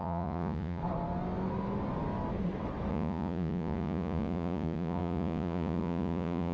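Kawasaki Ninja ZX-10R's inline-four engine under hard acceleration. Its pitch climbs, drops back at each quick upshift, about a second in and again near two and a half seconds, then climbs again. Heavy wind rush on the microphone grows as the speed builds.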